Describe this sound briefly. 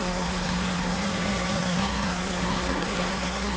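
Steady electrical mains hum with a faint even hiss from the microphone's sound system, unchanging throughout.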